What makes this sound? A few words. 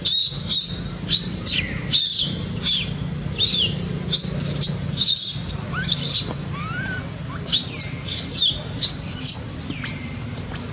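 baby monkey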